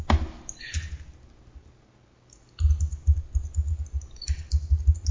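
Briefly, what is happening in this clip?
Computer keyboard being typed on: scattered key clicks.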